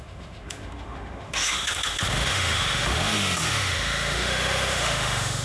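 Honda CB300R's single-cylinder engine ticking over, then revved as the motorcycle pulls away: it gets louder about two seconds in, the revs fall back after a peak, and it settles into a steady run.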